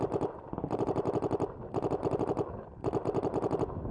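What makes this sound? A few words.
paintball gun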